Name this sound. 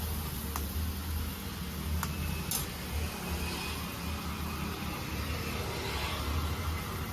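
spatula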